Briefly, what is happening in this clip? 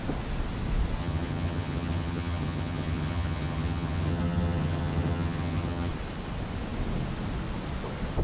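Thunderstorm: steady rain with about five low thunder rumbles swelling and fading.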